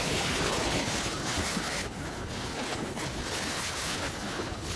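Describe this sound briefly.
Water rushing and splashing past a moving boat's hull, with wind buffeting the microphone in gusts.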